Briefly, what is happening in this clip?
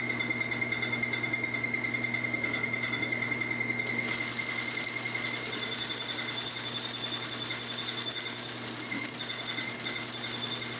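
Kenmore 60 Series top-loading washer in its spin cycle.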